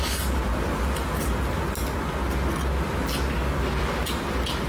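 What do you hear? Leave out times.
Close-miked eating: a person chewing and slurping stir-fried dried tofu strips with rice, with many short wet mouth clicks and chopsticks scraping the bowl, over a steady low hum.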